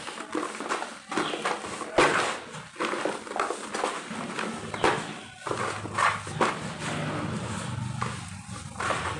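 Hands crushing and crumbling dry, gritty cement clumps in a bowl: irregular crunches with the hiss of falling powder, the loudest crunch about two and a half seconds in.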